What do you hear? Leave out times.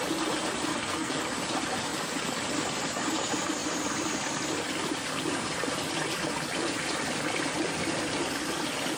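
Steady rushing of flowing water, like a stream.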